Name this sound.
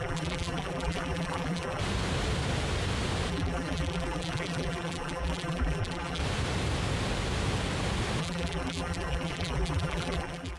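waterfall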